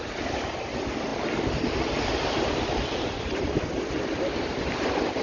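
Steady surf washing on the beach, mixed with wind buffeting the microphone.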